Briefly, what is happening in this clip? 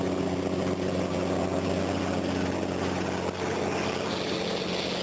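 A water-well drilling rig's engine running steadily, under a loud rush of water and foam blowing out of the borehole casing.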